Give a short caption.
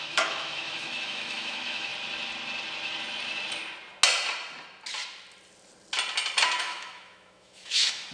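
Mobile column lift's power unit running steadily, stopping and starting, with a series of loud metallic clanks that ring out as the lift and axle stand are worked under the bus's nearside front wheel.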